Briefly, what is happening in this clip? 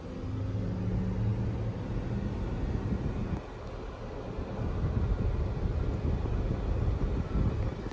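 Road and wind noise inside the cabin of a 2024 Acura ZDX A-Spec electric SUV at highway speed, with no engine sound: a low rumble that swells and eases a few times, with a faint hum.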